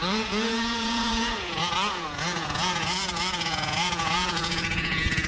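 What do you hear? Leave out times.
Taylor 50cc two-stroke engine of a 1/5-scale Kraken Vekkta RC truck being driven hard, revving up and down over and over.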